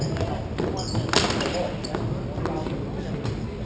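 Hockey sticks clacking against each other and on the hard rink floor during play, with a loud, sharp shot or stick strike about one and a half seconds in and another near the end.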